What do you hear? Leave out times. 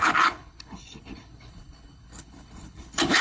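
Kitchen knife sawing through raw chicken breast and scraping on a glass cutting board.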